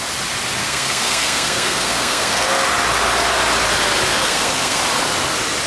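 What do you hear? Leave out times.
Traffic noise from passing vehicles, a steady rush that swells and fades as each one goes by.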